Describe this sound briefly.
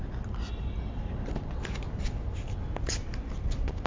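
A German Shepherd puppy moving about on a concrete floor: quiet scattered clicks and short scratchy rustles.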